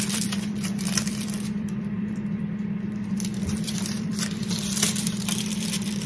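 A steady low hum throughout, with soft, scattered rustles and light crinkling as slices of American cheese are handled and laid onto the sandwiches.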